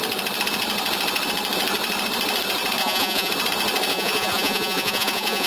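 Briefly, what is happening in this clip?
Electric winch on a boat-mounted davit running steadily with a fast mechanical whirr as it hoists a loaded rescue basket out of the water.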